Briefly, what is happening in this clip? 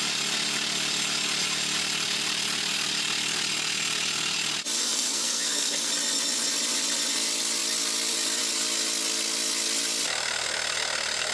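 Shenli YT27 air-leg pneumatic rock drill hammering its drill steel into granite, fed with 0.5 MPa compressed air: a loud, unbroken clatter. Its tone shifts abruptly a few times.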